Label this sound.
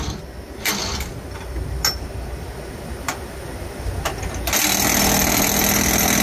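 truck engine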